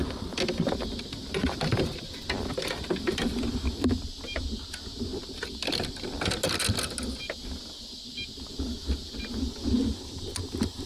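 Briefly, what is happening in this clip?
Fishing gear being handled in a plastic kayak.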